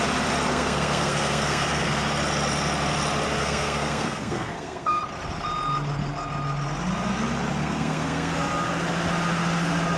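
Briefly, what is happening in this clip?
Caterpillar 950F Series II wheel loader's six-cylinder diesel engine running as the machine drives and manoeuvres, its revs rising and falling several times. In the later part a backup alarm beeps steadily while it reverses.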